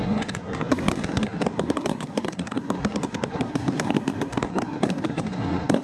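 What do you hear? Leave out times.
Aerial fireworks display going off in a dense, unbroken barrage.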